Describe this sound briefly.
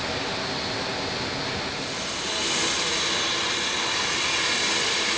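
Jet aircraft noise.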